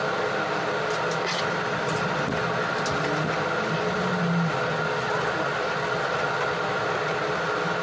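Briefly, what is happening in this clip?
Steady mechanical hum with a couple of faint tones held in it, broken by a few light clicks and knocks.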